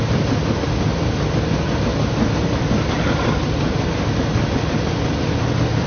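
Steady rumbling, rushing noise, strongest in the low end, starting abruptly after a cut.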